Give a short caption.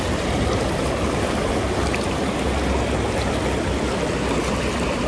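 River water flowing steadily, a constant rushing hiss.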